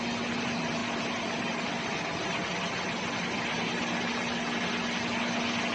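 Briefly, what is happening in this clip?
Steady, loud running noise of a ship's engine-room machinery: a continuous drone with a steady hum tone over a wide rushing noise.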